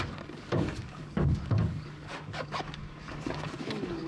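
Four hollow knocks and thumps on a jon boat's hull and deck in the first two seconds, the loudest about one and a half seconds in, as a person shifts about and handles gear on board, over a low steady hum.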